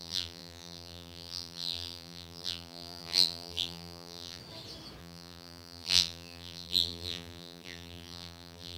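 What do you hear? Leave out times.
Green-winged saltator (trinca-ferro) calling in its cage: scattered short sharp chirps and a few falling whistled notes with pauses between them.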